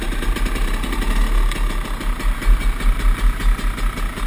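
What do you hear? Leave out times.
Dirt bike engine on a helmet camera, with a low wind rumble on the microphone.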